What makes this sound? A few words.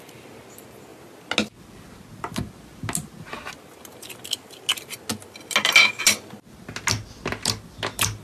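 plastic container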